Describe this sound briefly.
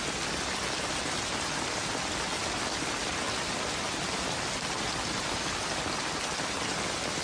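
Steady rain falling without pause, an even hiss with no thunder.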